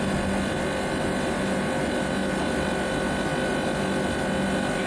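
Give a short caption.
Air-conditioner outdoor condenser units running: a steady mechanical hum and fan rush with a few steady whining tones on top.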